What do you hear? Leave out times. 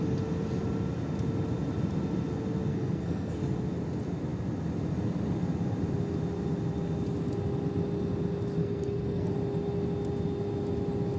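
Airbus A320 cabin noise on approach.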